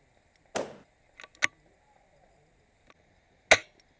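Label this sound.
airsoft rifle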